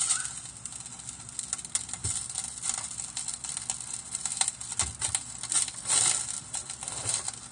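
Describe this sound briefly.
Steak frying in melted butter in a pot: a dense crackling and spitting.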